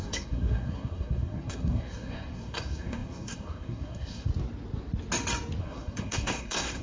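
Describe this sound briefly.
A utensil clinking and scraping against a stainless steel mixing bowl while stirring a melted-butter, cheese and herb mixture: scattered clinks.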